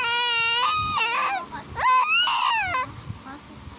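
Three-month-old baby cooing and squealing: two long, high-pitched happy vocalizations, the first held level for about a second, the second starting about one and a half seconds in and rising in pitch.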